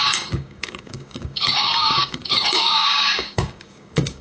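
Three breathy, hissing dinosaur-roar sounds, each about a second long, with light clicks and knocks of plastic dinosaur figures on a wooden table between and after them.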